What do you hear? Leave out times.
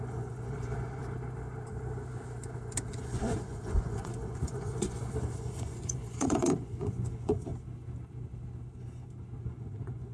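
Steady low hum of an idling vehicle engine.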